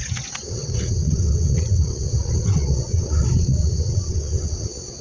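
Steady, high-pitched chorus of crickets, with a low, uneven rumble underneath.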